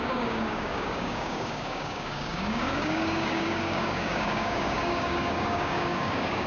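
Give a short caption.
Street traffic dominated by a bus engine.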